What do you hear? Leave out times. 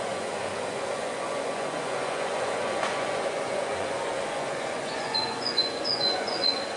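Steady background din of a large exhibition hall, a constant hum and hiss.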